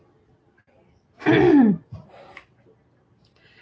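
A woman clears her throat once, about one and a half seconds in, her voice dropping in pitch as she does, followed by a few faint small sounds.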